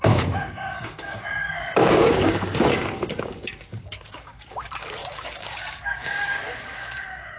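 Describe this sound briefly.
Water scooped with an aluminium bowl from a concrete water tank and poured out, in several splashing bursts.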